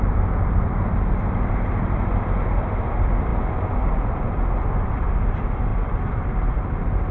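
Steady low rumble of road traffic on the street.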